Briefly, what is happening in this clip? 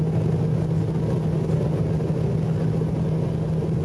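Jet airliner cabin noise beside the engine during the descent: a steady, loud rush of engine and airflow with a constant low hum.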